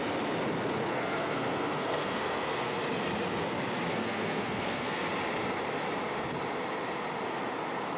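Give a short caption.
Freight train of covered goods wagons rolling past close by.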